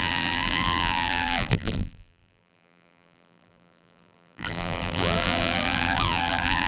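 GEPRC Cinelog35 cinewhoop's brushless motors and ducted propellers whining, the pitch rising and falling with throttle. About one and a half seconds in there are a few sharp knocks and the motors cut out, leaving near silence for about two seconds, then the motors spin up again and whine on with shifting pitch.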